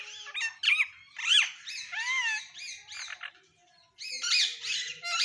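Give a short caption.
Indian ringneck parakeets chattering and squawking.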